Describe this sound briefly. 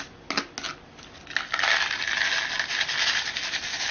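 Cooked rice tipped from a plastic colander into a cut-glass bowl, with small taps and clicks.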